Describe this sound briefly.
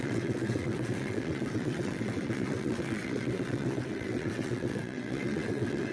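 Heavy loaded freight train of open gondola wagons rolling past close by: a steady rolling rumble of wheels on rails.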